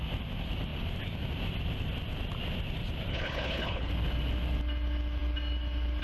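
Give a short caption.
BNSF diesel locomotives hauling a double-stack intermodal train pass close by with a steady rumble of engines and wheels on rail.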